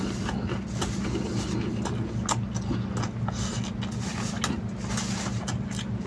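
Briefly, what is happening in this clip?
Close-miked eating sounds of chicken biryani being eaten by hand: chewing, lip smacks and many soft clicks, with a steady low hum underneath.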